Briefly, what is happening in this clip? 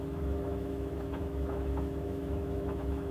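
White Knight 37AW tumble dryer running, its motor and turning drum giving a steady hum and low rumble with a few faint ticks. It runs without its old grinding noise, the worn drum felt having been replaced.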